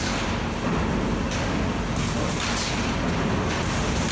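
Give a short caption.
Sheet-metal duct coil line running.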